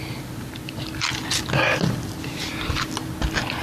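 Surf fishing rod and reel being handled, giving a few light knocks and crunching scrapes, the clearest about a second and two seconds in.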